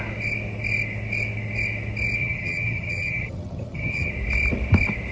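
Steady high-pitched chirping, pulsing about twice a second, that stops for about half a second midway and then resumes.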